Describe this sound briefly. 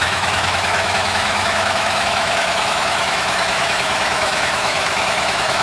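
2009 Harley-Davidson Softail Deluxe's Twin Cam 96 V-twin engine idling steadily.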